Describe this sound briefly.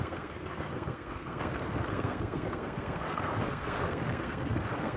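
Motorcycle engine running under way on the ride, mixed with a steady rush of wind and road noise on the microphone.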